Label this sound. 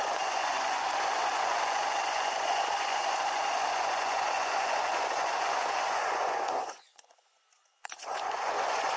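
bicycle riding noise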